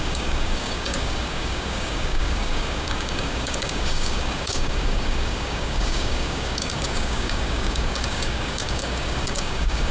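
Computer keyboard keys tapped faintly and sparsely, a password being typed at a prompt, with one louder keystroke about four and a half seconds in.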